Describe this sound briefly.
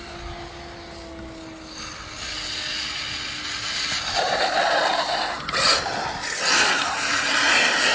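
1/8-scale electric RC buggy with a 1900 kV brushless motor on 4S, driving on concrete: motor whine and tyres hissing over the pavement, swelling louder in four surges as it speeds closer.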